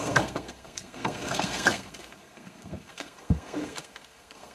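A wooden door with a metal knob being handled and opened: rustling and scraping with scattered clicks, and a single low thump about three and a half seconds in.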